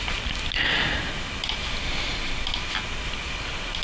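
A few faint computer mouse clicks, some in quick pairs, over near silence.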